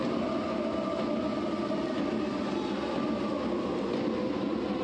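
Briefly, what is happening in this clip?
Water polo match sound in an indoor pool: players' shouts over splashing water.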